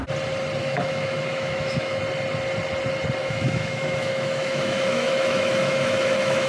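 A wooden spoon stirring stir-fry in a stainless steel pan, with scattered light clicks and scrapes, over a steady high hum from a Duxtop induction cooktop running.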